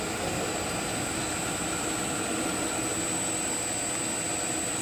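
Special-purpose CNC machine with four spindle heads cutting a submersible pump capsule while coolant sprays over the work: steady machining noise with a thin, steady high-pitched whine.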